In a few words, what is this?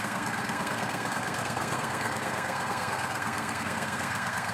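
motorcycle engine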